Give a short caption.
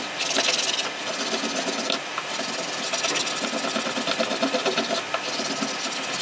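Paper being rubbed by hand against an inked oak woodcut block to take a relief print: a continuous papery scraping hiss.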